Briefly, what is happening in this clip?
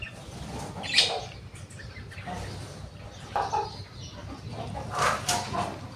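Birds sounding in short, irregular bursts, with a few brief calls.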